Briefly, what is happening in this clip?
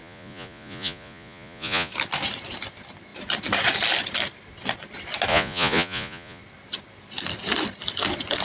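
Diamond painting at work: faint clicks of a drill pen tapping plastic resin drills onto the adhesive canvas.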